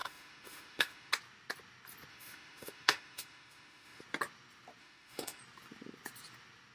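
Tarot cards being drawn and set down on a wooden table: an irregular string of light taps and clicks, with a few sharper ones.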